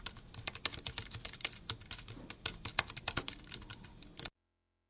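Typing on a computer keyboard: a quick, uneven run of keystroke clicks that stops abruptly about four and a half seconds in.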